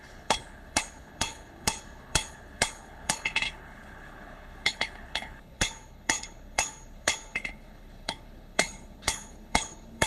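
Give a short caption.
Hand hammer striking red-hot square mild steel stock on an anvil, drawing out a taper.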